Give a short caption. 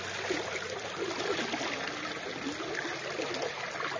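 Shallow mountain stream running over stones.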